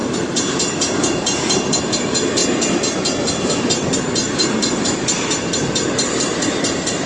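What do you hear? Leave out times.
Empty BNSF Auto-Max autorack cars rolling past: a steady rumble and clatter of wheels on rail. A few brief, sharper noises stand out.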